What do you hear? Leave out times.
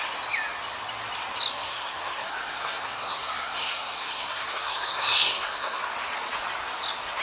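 Small birds chirping repeatedly in short, high calls, some with quick falling notes, over a steady background of outdoor noise.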